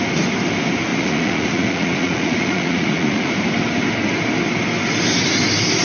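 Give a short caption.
Car wash machinery running with a steady noise and a thin high whine.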